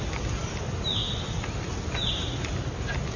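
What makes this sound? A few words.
bird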